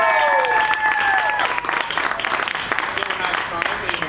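Audience applauding, with long held whoops that fade out about one and a half seconds in; the clapping carries on, thinning toward the end.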